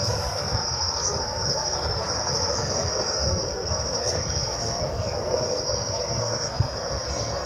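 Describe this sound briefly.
Steady, continuous high-pitched buzz of an insect chorus, with a low uneven rumble underneath.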